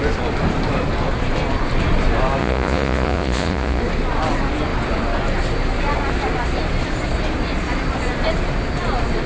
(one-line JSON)
{"title": "Taipei Main Station, Taiwan - Soundwalk", "date": "2013-09-16 16:50:00", "description": "walking in the Platform, From the train station to MRT, Zoom H4n+ Soundman OKM II", "latitude": "25.05", "longitude": "121.52", "altitude": "29", "timezone": "Asia/Taipei"}